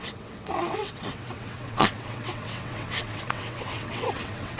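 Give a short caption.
A young baby cooing: a few short, soft vocal sounds.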